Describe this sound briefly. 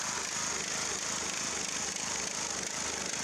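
Craftsman riding lawn mower engine running hard and loud under load as the mower churns through mud, with a rapid, even pulsing and a slightly wavering pitch.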